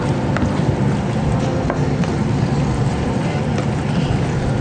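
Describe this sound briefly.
Thickened mushroom and port sauce simmering in a pan with a steady sizzling hiss. A wooden spoon stirs chunks of beef tongue through it, tapping lightly against the pan a few times.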